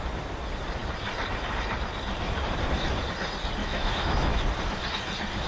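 Steam locomotive hauling a train, heard from a distance and getting louder as it approaches.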